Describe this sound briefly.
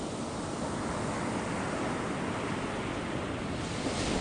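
Ocean surf breaking and washing up a sandy beach, a steady rushing that swells and ebbs in slow surges, with some wind.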